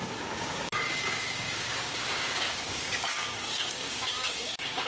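Char koay teow stir-frying in a wok: a steady sizzle, with the metal spatula striking and scraping the wok several times in the second half.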